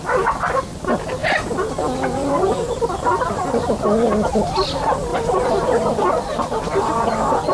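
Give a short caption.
Backyard hens and a rooster clucking and calling continually.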